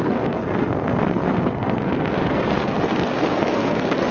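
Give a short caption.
Steady, loud wind rushing over the microphone of a camera riding in a moving car, with the car's road noise underneath.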